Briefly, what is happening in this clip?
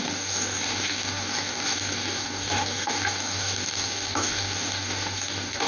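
Pepper and tomato paste sizzling steadily in hot oil in a metal pan while it is stirred and pressed with a metal spoon.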